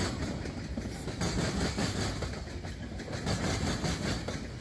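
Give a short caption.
Freight train cars rolling past, mostly tank cars, their steel wheels clicking over the rail joints.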